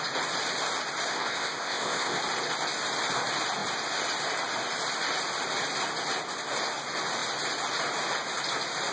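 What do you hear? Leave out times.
Hail and heavy rain pelting a paved driveway: a dense, steady patter of countless small impacts.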